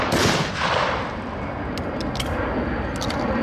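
Two gunshots at a shooting range, less than a second apart, each with a long echoing tail, followed by a few faint sharp clicks.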